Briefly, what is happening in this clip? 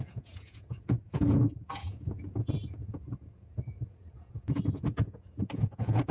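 Vegetables and plastic being handled inside a refrigerator: produce set down on clear plastic shelves and drawers, giving irregular knocks, clatters and rustles.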